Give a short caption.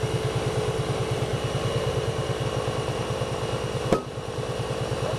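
Portable 12-volt air compressor running, pumping with a rapid even pulsing as it inflates an ATV tire at about 15 psi.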